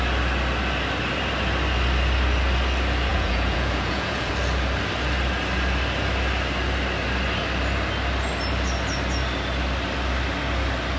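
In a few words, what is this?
boat engine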